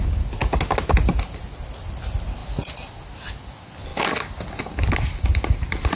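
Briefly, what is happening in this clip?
Foil-lined Real Turmat freeze-dried meal pouch being torn and pulled open by hand: a run of crinkles and crackles.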